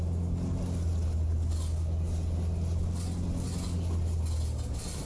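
Inside a 2016 New Flyer XDE40 diesel-electric hybrid bus under way: a steady low drone from its Cummins ISL9 diesel and drivetrain, mixed with road noise. The drone eases briefly near the end.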